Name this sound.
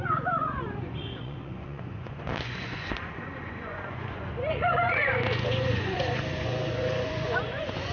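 voices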